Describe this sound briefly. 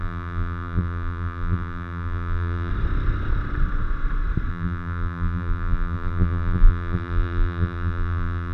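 Honda CBF150 motorcycle's single-cylinder four-stroke engine running steadily while riding along, with frequent small knocks throughout.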